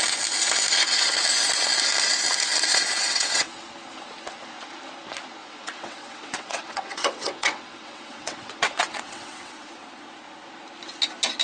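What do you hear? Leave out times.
Stick (arc) welding on steel.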